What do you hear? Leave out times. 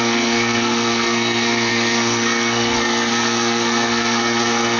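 Vacuum pump and heat gun running together: a steady electric-motor hum with an airy hiss, the pump drawing the heat-softened plastic sheet down over the mould on the vacuum-forming plate.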